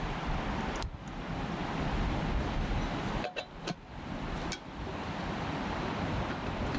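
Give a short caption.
Steady rush of a creek, with a handful of sharp clicks and clinks as a small canister camp stove is worked by hand and a metal kettle is set on it.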